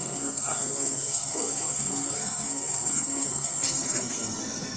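Kitchen towel roll converting line running: machinery noise with a low beat repeating about every half second, under a high whine that holds steady and then falls in pitch near the end.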